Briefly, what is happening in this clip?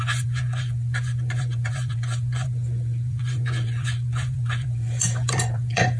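Paintbrush stroking and scrubbing wet paint across paper, a quick run of faint scratchy strokes.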